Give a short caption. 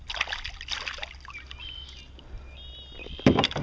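A hooked largemouth bass splashing at the surface as it is played beside a kayak and lifted out. Several sharp splashes and knocks are heard, and a bird chirps in short runs a few times.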